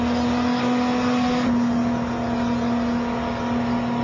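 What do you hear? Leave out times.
Gibbs Aquada amphibious car's V6 engine driving its water jet as the car runs on the water.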